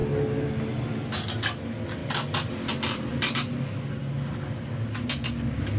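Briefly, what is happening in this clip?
Jars and cardboard parcel boxes being handled.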